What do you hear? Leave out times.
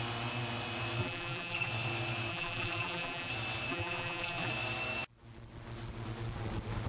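Tarot T960 hexacopter's six electric motors and propellers humming steadily in flight.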